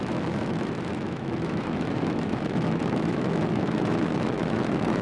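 Falcon 9 rocket's Merlin engines during ascent, a steady low noise with no breaks.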